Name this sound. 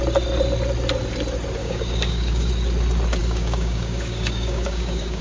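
pouring water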